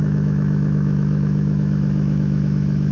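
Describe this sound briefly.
Nissan Skyline's RB26 straight-six with an HKS turbo idling steadily at an even, unchanging pitch.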